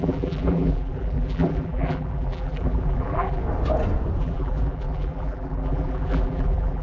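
Wind rumbling on the microphone aboard a boat at sea, with a steady low drone, scattered knocks and splashes, and a faint steady hum that comes and goes.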